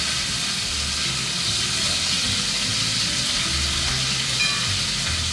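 Cubes of tuna sizzling steadily in hot oil in a non-stick frying pan, with one short clink about four and a half seconds in.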